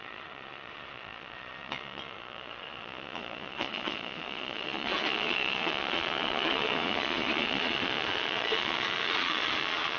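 A Class 150 Sprinter diesel multiple unit draws in close past the listener, growing louder from about three and a half seconds in. Its wheels click over the rail joints, and a high squeal rides over the rumble of the passing train.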